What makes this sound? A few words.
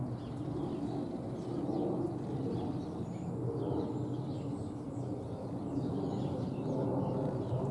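jet airliner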